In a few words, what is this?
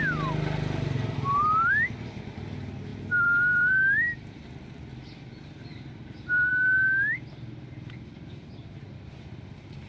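myna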